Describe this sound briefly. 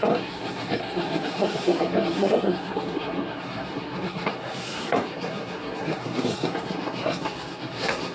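Wax crayon rubbing back and forth on paper on a tabletop as the sky is coloured in, with three short sharp knocks spread through.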